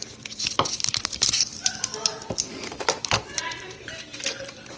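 Handling noise: a run of sharp clicks and rustles as a USB cable is handled and plugged into a laptop.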